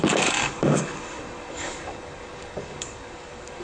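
A glue bottle handled with a short clatter, then set down on a wooden tabletop with one sharp knock just under a second in. A couple of faint clicks of plastic buttons follow.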